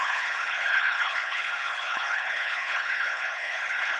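Large church congregation applauding, a steady even clatter of many hands without a break.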